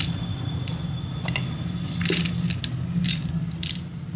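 Soaked, drained rice being pushed from a steel bowl into an empty aluminium pressure cooker: scattered short rustles and clicks as clumps of wet grains drop onto the pot's bottom and the bowl knocks against the cooker's rim, over a steady low hum.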